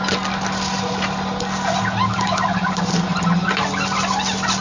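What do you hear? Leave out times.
Paper and bubble wrap crinkling and rustling as a package is unwrapped by hand, in quick clicks and crackles.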